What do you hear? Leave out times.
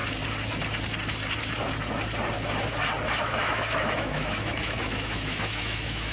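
Pressure-washer jet hissing steadily as it sprays a truck's metal fuel tank and chassis, with a steady low hum underneath.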